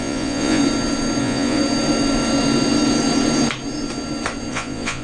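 A steady hum that cuts off suddenly a little over halfway through, then a hand hammer striking a red-hot spring steel bar on the anvil face, about three sharp blows a second.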